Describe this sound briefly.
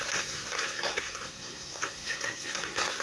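Wire whisk stirring flour into a thick batter in a bowl: irregular scraping and light clicking strokes.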